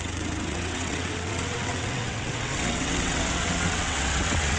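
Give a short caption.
Westwood ride-on mower's twin-cylinder engine running hard as the mower accelerates along a road to nearly 30 mph, with rising whines over the engine note.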